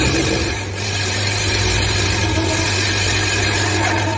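Metal lathe running, its cutting tool boring the inside of a motorcycle brake drum: a steady hum with a continuous hiss over it.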